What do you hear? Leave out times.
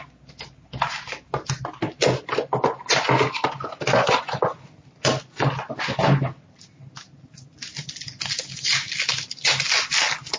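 Upper Deck hockey card pack wrappers being torn open and crinkled by hand, with cards being handled. Irregular crackling and rustling.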